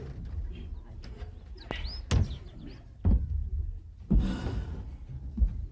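A few dull thumps and knocks, roughly a second apart, the loudest about two seconds in. A click and a few short high chirps come around one and a half seconds in.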